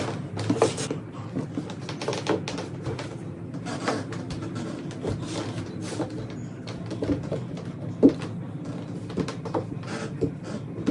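Light, irregular taps and thumps of hands and socked feet landing on a hardwood floor during bodyweight exercises.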